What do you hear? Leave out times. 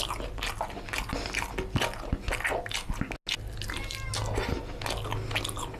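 Close-miked eating by hand: wet chewing, lip smacks and the squelch of fingers in curry-soaked rice, with bites into a chicken curry leg piece.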